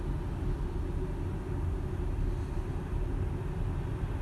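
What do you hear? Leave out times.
Tyre and road noise heard inside the cabin of an electric Tesla Model X moving slowly in traffic: a steady low rumble with no engine note.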